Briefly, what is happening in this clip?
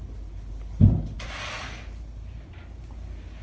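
Goats moving about on straw bedding in a wooden pen: rustling of straw.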